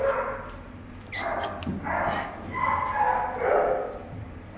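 Six-week-old kittens squeaking: a string of short, high mews, one after another every half second to second.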